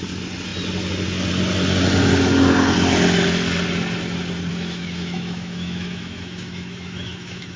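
A motor vehicle passing by: its engine and road noise swell to a peak about two and a half seconds in, then fade away over a steady low hum.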